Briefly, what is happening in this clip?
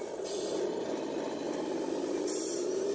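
Truck engine running steadily.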